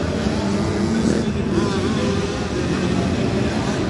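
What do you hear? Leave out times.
Several dirt bike engines racing, revving up and down as the riders go through the jumps and corners.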